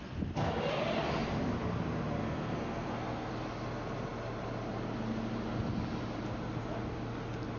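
Motor vehicle engine running with a steady low hum that comes in abruptly about half a second in.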